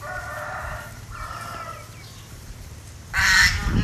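Domestic fowl calling: two drawn-out, pitched calls in the first two seconds, then a louder, noisier burst of under a second a little after three seconds.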